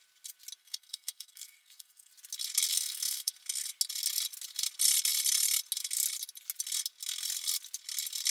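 A few faint light ticks, then from about two and a half seconds in, quick scratchy back-and-forth strokes of a hand sanding block rubbed across the end of a wooden guitar neck tenon to smooth its fit.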